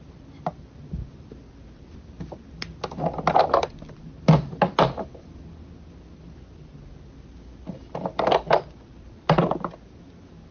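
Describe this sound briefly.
Clicks, taps and light scrapes of a 1/18 scale diecast Ford Explorer model being handled by hand and moved across a hard surface, in three short clusters.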